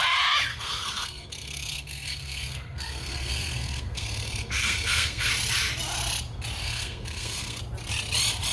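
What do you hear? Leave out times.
Macaws squawking.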